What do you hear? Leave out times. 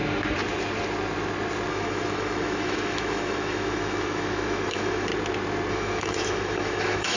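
Senseo electric milk frother running with a steady hum.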